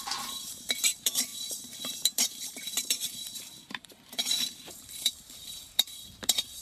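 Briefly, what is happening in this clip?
A metal spatula scrapes and stirs whole spices dry-roasting in an aluminium wok, with many light scrapes and clinks.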